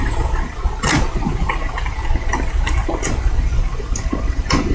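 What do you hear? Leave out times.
Scattered small clicks and taps as a USB port clip is slid back into place over an Xbox Series S motherboard in its chassis.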